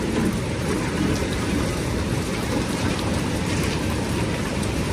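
Light rain falling as a steady, quiet hiss, with no distinct knocks or other events.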